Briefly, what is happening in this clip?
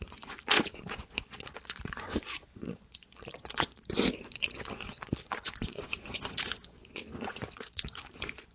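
Close-miked mouth sounds of eating jajangmyeon: wet chewing and smacking of sauced noodles, with many short clicks throughout.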